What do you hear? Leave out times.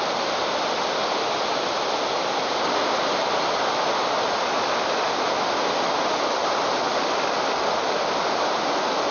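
Steady, even rushing noise with no distinct events in it; no bites or chewing stand out.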